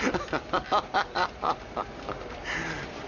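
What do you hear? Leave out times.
A man laughing in quick bursts over the low rumble of a moving bus.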